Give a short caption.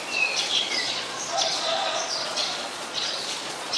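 Black-collared starlings calling.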